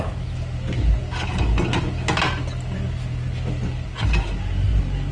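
Scattered light clicks and knocks of cookware being handled, a cluster of sharper knocks near the end, over a steady low hum.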